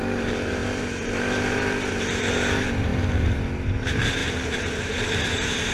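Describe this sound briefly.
Can-Am Outlander 1000 XT-P ATV's V-twin engine running under way.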